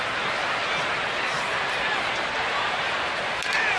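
Steady murmur of a ballpark crowd, then near the end a single sharp crack of a wooden bat fouling a pitch straight back.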